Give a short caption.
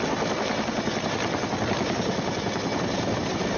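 Two-bladed helicopter flying low, its rotor beating in rapid steady thumps with a thin high whine over it. It starts and stops abruptly.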